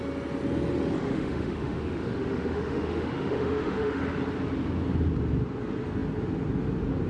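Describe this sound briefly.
Doosan DX300LCA hydraulic excavator's diesel engine running under load while it works its boom and bucket.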